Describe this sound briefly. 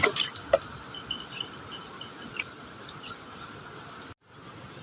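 Steady rush of a fast-flowing, swollen muddy river.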